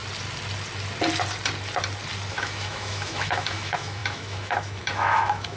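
A spatula stirring and scraping a thick masala with milk in a steel pan, with a dozen or so light taps against the pan and a faint sizzle. A steady low hum runs underneath.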